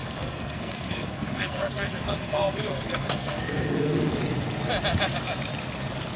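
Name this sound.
outboard motor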